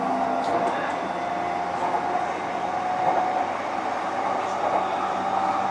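Running sound inside a JR East E531-series EMU motor car: traction-motor and VVVF inverter whine slowly rising in pitch as the train picks up speed, over steady wheel and rail noise, with a few light clicks about a second in.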